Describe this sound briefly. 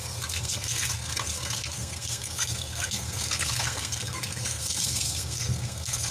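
Tap water trickling into a stainless steel pot in a kitchen sink while hands rub and rinse soaked dried sea cucumbers, with small splashes throughout.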